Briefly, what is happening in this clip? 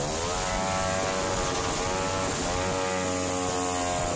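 Motorcycle engines revved over and over.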